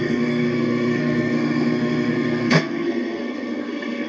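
Microwave oven running with a steady hum. A sharp click comes a little under three seconds in, and the deepest part of the hum stops with it.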